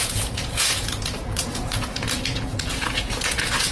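A foil trading-pack wrapper being torn open and crinkled by hand: irregular, crackly tearing and rustling, loudest in the first second and then softer and sparser.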